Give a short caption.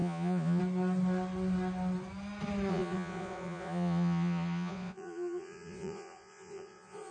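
Electric orbital sander running on plywood.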